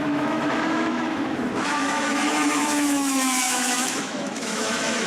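Historic single-seater formula racing car engine running at speed along the main straight; a car passes loudest about two seconds in, its note falling in pitch as it goes by and fading after about four seconds.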